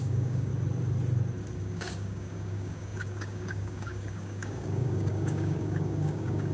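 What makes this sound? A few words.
motor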